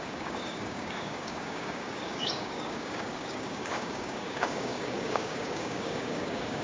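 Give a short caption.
Steady rushing of flowing water, with a few faint, short high chirps and sharp ticks scattered over it.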